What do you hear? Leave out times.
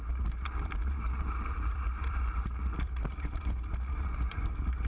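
Gary Fisher Superfly 29er mountain bike rolling over a rocky dirt trail, heard through a handlebar-mounted action camera: a steady heavy rumble of tyre vibration and wind, with frequent rattles and knocks from the bike over rock.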